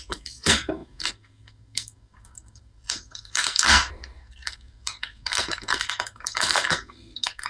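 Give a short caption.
Irregular clicks and crackles of plastic and film as a Samsung Galaxy S25+ battery is pulled out of the phone's frame by its pull pouch.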